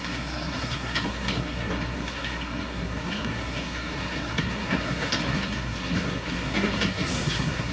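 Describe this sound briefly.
LiuGong motor grader's diesel engine running under load as its blade pushes gravel and soil, with steady crunching and clattering of stones.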